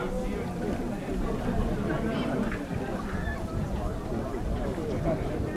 Romania - Relaxing by the water
Recording made while sitting close to the lake water on a summer day, made with a Shure MV 88.